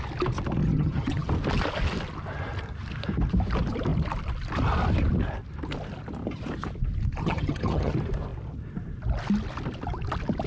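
Water splashing and sloshing around a Hobie Outback kayak, with irregular knocks and clunks on the hull, a louder splash about four and a half seconds in, while a hooked mahi-mahi is fought beside the boat.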